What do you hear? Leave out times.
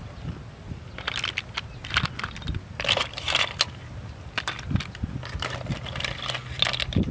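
Snail shells clicking and clinking as they are picked by hand out of a metal pot and dropped onto a plate, many small irregular clicks throughout.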